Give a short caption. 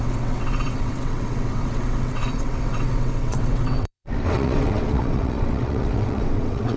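Large farm tractor's diesel engine running steadily under load, with light rattling now and then.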